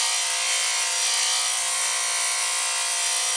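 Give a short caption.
Grizzly 2x42 belt grinder grinding a steel wrench against its abrasive belt: a rough, hissing grind of metal on the belt.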